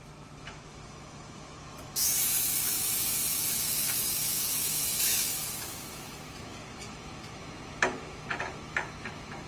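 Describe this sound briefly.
Compressed air hissing from the brake line as a TRA E300-class electric locomotive is uncoupled from a cement hopper wagon.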